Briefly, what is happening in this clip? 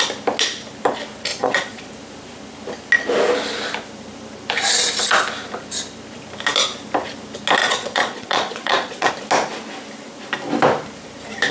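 Metal spoon stirring flour, water and sourdough starter in a glass mason jar, clinking and scraping against the glass in many sharp, irregular clinks.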